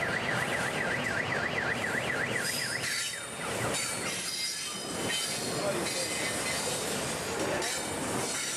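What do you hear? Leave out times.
Union Pacific double-stack intermodal freight train passing at about 40–45 mph: the container cars' wheels run steadily over the rails with high-pitched wheel squeal.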